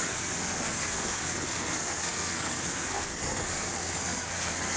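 Floodwater spraying and rushing along the side of a bus as it drives through water covering the road: a steady, even splashing hiss over a low, steady engine hum.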